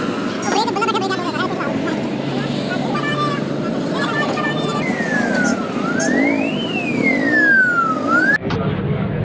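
Busy street sound: background voices and traffic. In the second half a single high tone slides down and up twice, like a siren, and stops abruptly near the end.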